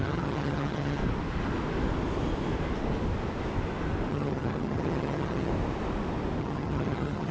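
Steady wind buffeting the microphone over the wash of ocean surf.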